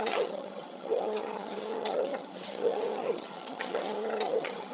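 A small motor whining in repeated cycles, about four or five of uneven length: each time it speeds up, holds a steady pitch, then slows down. A few light clicks fall between the cycles.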